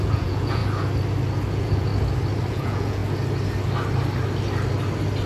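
Steady low hum with water bubbling, as from an aquarium air pump pushing air through tubing into the tank.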